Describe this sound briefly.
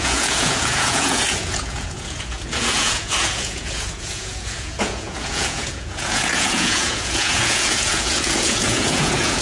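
Clear plastic wrapping film crinkling and rustling as it is pulled off and handled, in irregular bursts.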